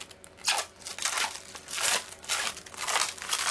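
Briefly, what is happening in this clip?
Clear protective plastic film being peeled off a pegboard panel.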